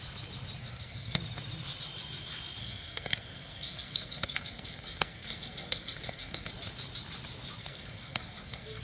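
Night animal chorus: a steady, high pulsing trill of calling frogs and insects, with irregular ticks of drizzle drops falling close by.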